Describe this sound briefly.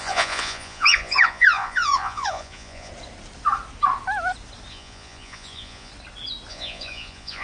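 Schnauzer puppies whining and yipping as they play, in short runs of high squeals that fall in pitch.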